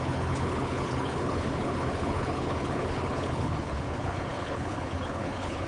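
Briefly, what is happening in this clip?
Inside a 2010 NABI 40-SFW transit bus under way, with its Cummins ISL9 diesel engine running steadily under road and tyre noise. A few sharp clacks cut through.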